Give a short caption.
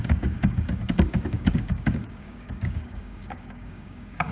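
Computer keyboard keys clicking as text is typed.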